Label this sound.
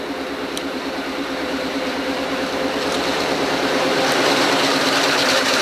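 freight train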